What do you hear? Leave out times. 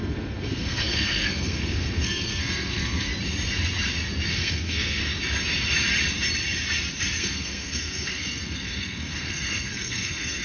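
Freight cars of a long mixed freight train rolling past on a curve: a steady low rumble of wheels on rail with high-pitched wheel flange squeal.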